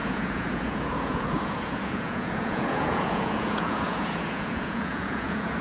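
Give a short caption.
Road traffic.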